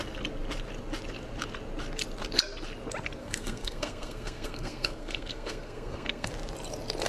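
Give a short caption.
Close-miked eating sounds: biting into and chewing whole raw soy-sauce-marinated shrimp, with wet smacking and crunching of the shells as many small clicks and crackles.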